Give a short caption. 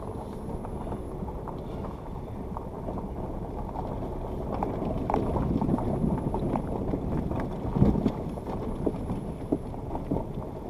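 Suzuki Jimny crawling over a rough gravel riverbed track, heard from inside the cabin. The engine runs low under a steady rumble of tyres on stones.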